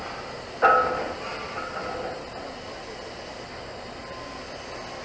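TIG welding arc on a 12-inch pipe joint, a steady hiss under a run without weaving the torch. About a second in, a sudden loud ringing sound cuts in and fades over a second or so.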